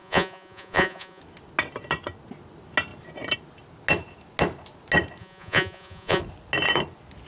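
Hammer striking a steel bolster chisel again and again, chipping away concrete and tile at the edge of brickwork. About a dozen sharp blows, roughly two a second, some in quick pairs, each with a short metallic ring.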